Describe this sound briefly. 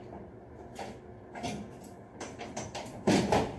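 Metal louvered light reflector panel in an elevator ceiling being shifted back and forth by hand to work it free: irregular metal scrapes, rattles and knocks, with a few sharper knocks.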